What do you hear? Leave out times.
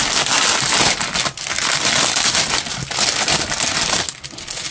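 Plastic kit parts bags crinkling and rustling as they are handled.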